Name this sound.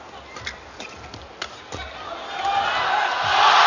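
badminton rally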